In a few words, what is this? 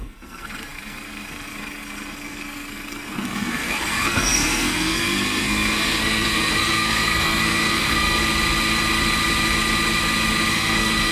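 engine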